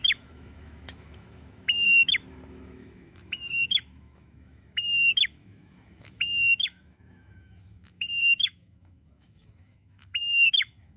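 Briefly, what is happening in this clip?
Red-headed tailorbird (prenjak kepala merah) calling loudly and repeatedly.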